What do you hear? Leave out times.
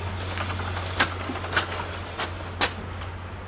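Motocross bike being pushed by hand and parked, engine off: scattered clicks and knocks.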